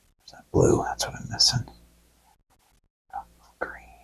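A man's brief muttered, half-whispered words about a second in, with a sharp hiss among them, then two faint clicks near the end.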